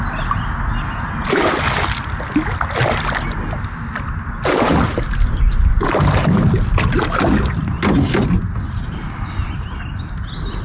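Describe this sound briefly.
A big chain pickerel thrashing at the water's surface beside a boat.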